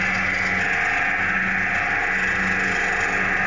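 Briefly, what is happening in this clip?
Single-screw snack pellet extruder running.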